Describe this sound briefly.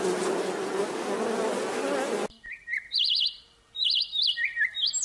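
A series of short animal-call clips cut one after another.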